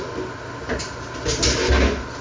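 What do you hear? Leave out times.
Kitchenware being handled: a run of knocks, clinks and rattles.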